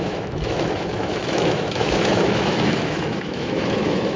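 Heavy rain beating steadily on a truck's roof and windshield, heard from inside the cab during a severe thunderstorm.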